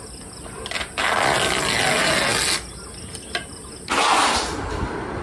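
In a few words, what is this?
insects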